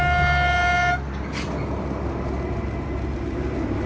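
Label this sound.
freight train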